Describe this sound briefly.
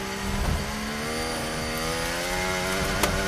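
Mercedes Formula 1 car's 1.6-litre turbocharged V6 hybrid engine at racing speed, heard onboard.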